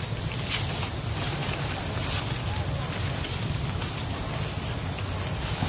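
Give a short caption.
Steady, high-pitched insect chorus shrilling without a break, over a low rumble, with a few faint clicks scattered through it.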